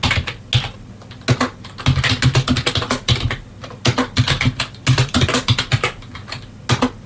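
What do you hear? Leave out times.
Typing on a computer keyboard: quick bursts of keystrokes with short pauses between them.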